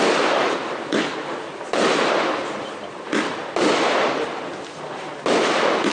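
TXB673 Triplex consumer firework firing a string of aerial shots, about seven sharp bangs at uneven intervals, each trailing off over about a second.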